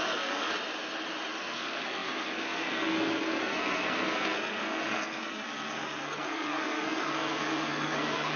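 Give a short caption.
Diesel cargo truck engines running on a hill road, the sound swelling and easing as the loaded trucks move past.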